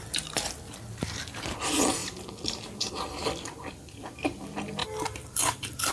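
Close-miked eating sounds of a person eating chicken curry and rice by hand: irregular wet chewing and crunchy bites. Near the end come a quick run of louder crisp crunches as a green chilli is bitten.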